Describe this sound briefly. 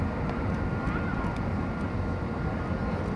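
Steady cabin roar of an Airbus A320 in descent on approach, engine and airflow noise heard from inside the cabin at a window seat over the wing. Two faint steady whine tones sit above the roar.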